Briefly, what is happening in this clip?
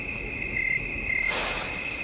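Crickets chirping at night.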